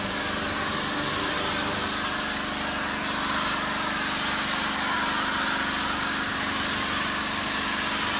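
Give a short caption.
Compressed-air foam gun spraying snow foam onto a van: a loud, steady hiss of air and foam, with a steady low hum underneath.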